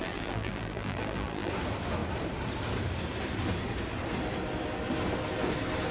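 Freight cars of a ballast train, steel open hoppers, rolling past close by: a steady rumble and clatter of steel wheels on the rails, with a clickety-clack rhythm.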